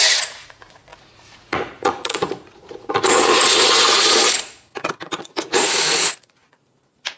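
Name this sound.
power tool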